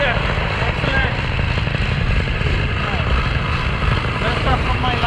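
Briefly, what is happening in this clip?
Tandem paramotor's backpack engine and propeller running steadily in flight, a constant drone.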